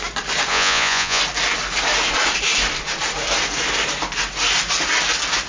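Latex 260 modelling balloons rubbing against each other and against the hands as they are twisted together, in a busy run of quick rubbing strokes.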